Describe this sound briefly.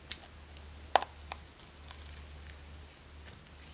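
White foam squirting out of a squeezed rubber balloon ball onto slime: a few sharp, crackling clicks and squirts.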